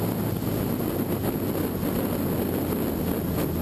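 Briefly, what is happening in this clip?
Yamaha TDM 850 parallel-twin motorcycle engine running under way, heard from on board, its note rising and falling with the throttle over steady wind rush.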